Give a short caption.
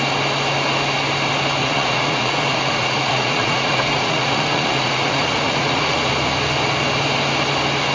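Hot-air soldering station blowing steadily onto a circuit-board chip to melt its solder: a constant fan hiss with a low hum.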